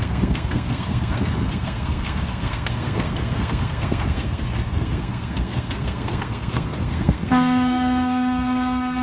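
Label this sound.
train horn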